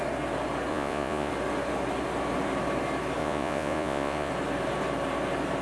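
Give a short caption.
KTR 800 series diesel railcar standing at the platform with its engine idling, a steady hum.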